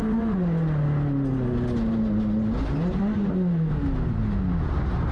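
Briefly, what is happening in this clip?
Engine of a tuned, stripped-out autocross car heard from inside the cabin, driven hard on a dirt course.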